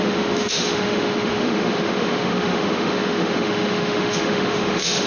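Handheld cable-stripping tool snapping twice, about four seconds apart, as it cuts through a power cable's insulation, with a few faint ticks and a steady hum underneath.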